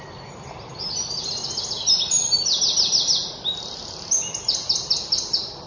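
Small birds singing: several phrases of quick, repeated high notes, each note dropping in pitch, over a faint steady background hiss.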